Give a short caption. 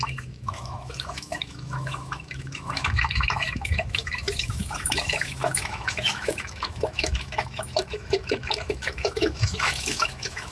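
Green engine coolant poured in a steady stream from a jug into a plastic funnel, splashing and dribbling as it drains into the coolant reservoir.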